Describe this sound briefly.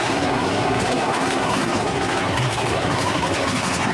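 Big Thunder Mountain Railroad mine-train roller coaster running along its track: a steady clattering rumble of the train's wheels on the rails.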